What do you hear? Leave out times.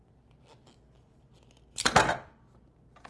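Small handling noises of turned pen blanks and bushings being slid off a metal pen mandrel.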